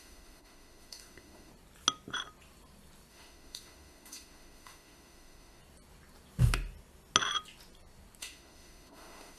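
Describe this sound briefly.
Metal spoon clinking against ceramic soup bowls in a few short, ringing clinks.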